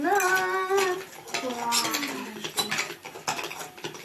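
A child's high, drawn-out wordless vocal sound, rising and then held, followed by a shorter falling tone. After that, metal spoons click and scrape against glass bowls as slime is stirred.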